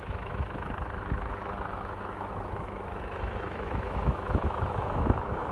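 Wind buffeting the microphone in uneven gusts over a steady rush of breeze.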